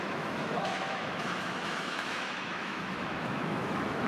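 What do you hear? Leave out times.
Ice hockey play: skate blades scraping the ice in a steady wash of sound.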